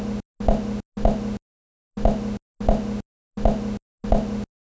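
Seven sharp knocks, roughly one every two-thirds of a second with a longer gap after the third. Each is followed by a moment of low hum and then cut off to dead silence.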